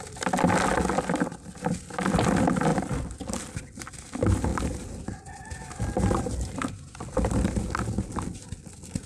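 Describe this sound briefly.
Hands crushing and crumbling dry grey dirt chunks in a plastic tub: irregular gritty crunches and sharp cracks, with crumbs and powder falling into the tub.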